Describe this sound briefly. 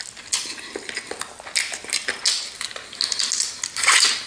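Close-miked eating: a man chewing roasted chicken and pulling the meat off the bone with his fingers, heard as irregular sharp smacks and clicks of mouth and hands.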